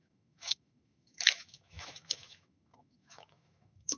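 A black nylon Prada handbag being handled and opened, making rustling, crinkling fabric noise in about five short bursts.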